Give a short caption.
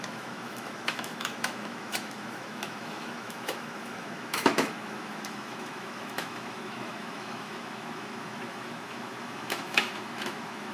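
Scattered sharp clicks and knocks as a knife and cooked mud crab shells strike a steel tray, over a steady background noise.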